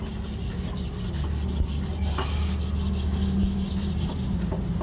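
Emery paper rubbing over a motorcycle part: a continuous scratchy sanding to take out marks before painting. Underneath runs a steady low hum that grows louder about a second in, with a few short knocks.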